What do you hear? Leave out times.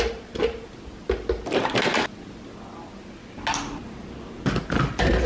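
Knocks and clatter of ingredients being added to a personal blender cup.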